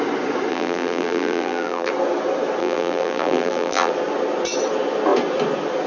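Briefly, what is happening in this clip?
Portable yoke riveter setting a red-hot rivet in a riveted steel girder.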